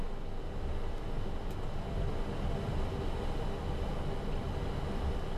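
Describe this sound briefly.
Airbus A320 cockpit noise as the aircraft rolls on the ground after landing: a steady low rumble with hiss above it and a few thin, steady high tones.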